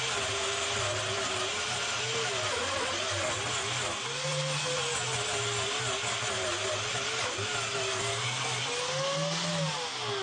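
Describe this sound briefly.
An angle grinder runs with its disc pressed against a wood blank spinning on a lathe, its pitch wavering.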